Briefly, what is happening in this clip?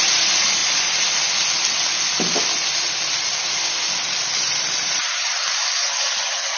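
Tomatoes, chillies and curry leaves frying in oil in a pan with a steady sizzle.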